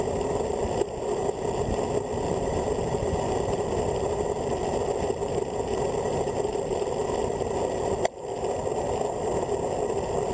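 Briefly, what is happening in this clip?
Steady wind rumble on the microphone of a handlebar-mounted camera on a road bike descending at speed, mixed with tyre noise on the tarmac.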